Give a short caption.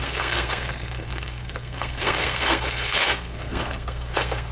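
Clear plastic parts bag crinkling and rustling as it is pulled open and handled.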